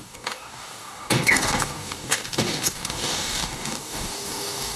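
A storm door being pushed open, with a burst of clicks and clatter about a second in, then a steady hiss.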